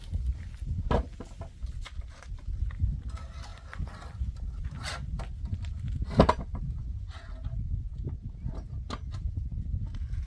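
Clicks, knocks and rattles of a wooden door and its metal latch being worked by hand, with one loud knock about six seconds in, over a low rumble.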